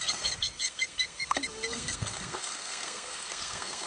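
African wild dogs twittering: a quick run of high, bird-like chirps, about eight a second, for the first second and a half, then one call sliding down in pitch.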